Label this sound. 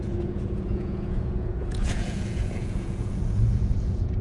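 engine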